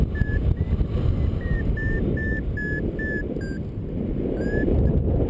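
Paragliding variometer beeping: short high beeps, about three a second, with a few rising chirps, the climb tone that signals lift in a thermal. Heavy wind rush on the microphone lies underneath.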